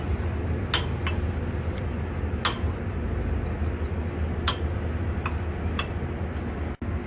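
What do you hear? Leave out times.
Porcelain soup spoons clinking against ceramic bowls of rice congee as it is stirred and scooped: a dozen or so short ringing clinks at irregular intervals, over a steady low hum.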